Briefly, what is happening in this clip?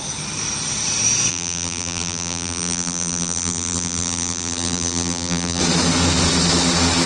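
The 18 electric motors and propellers of a Hexa eVTOL multicopter running on the ground, with a steady whine over a propeller hum.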